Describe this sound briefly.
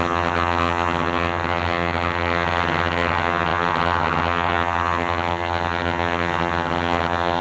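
Steady traffic noise from cars and trucks on a multi-lane toll road: a continuous rush of tyres and engines that swells gently as vehicles pass.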